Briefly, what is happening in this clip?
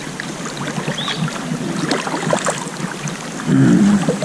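Small wind-driven waves lapping and trickling against the hull of a drifting Hornbeck solo canoe, with a few light knocks.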